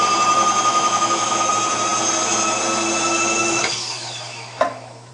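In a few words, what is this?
milling machine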